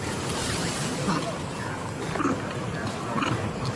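Macaques giving three short calls about a second apart over a steady background hiss.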